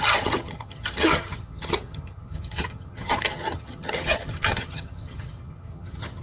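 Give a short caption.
Plastic cling film crinkling and rustling in irregular bursts as it is pulled from the roll and pressed tightly around a whole raw fish, with a few dull knocks mixed in.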